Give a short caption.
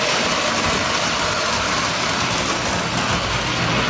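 Lionel toy train running on three-rail track.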